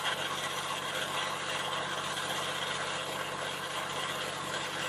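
A motor running steadily at idle, a constant low hum with an even hiss over it that does not change.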